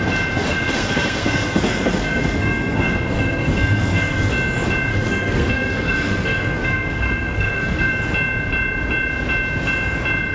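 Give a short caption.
Double-stack container train of well cars rolling past: a steady rumble and clatter of steel wheels on the rails, with a steady high-pitched whine above it.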